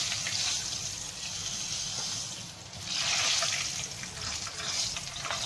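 Hot oil sizzling in a frying pan while pieces of fried fish are lifted out with a spatula. The sizzle swells at the start and again about three seconds in.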